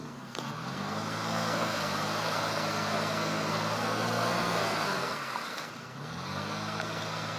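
Mercedes M-Class SUV's engine revved up and held for about four seconds, dropping back, then revved again for about two seconds, with a hiss of wheels spinning in mud while it strains to climb out of a boggy rut.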